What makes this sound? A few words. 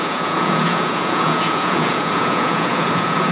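truck engine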